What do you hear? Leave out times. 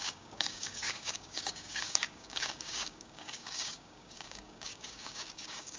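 Corrugated cardboard disc being handled, with a crochet hook and cotton threads scraping and rubbing against it as the threads are pulled through its centre hole.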